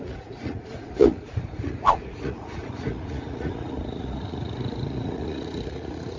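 Street traffic with a motorcycle riding past, its sound building over the last few seconds. About a second in come two short, loud sounds, a second apart.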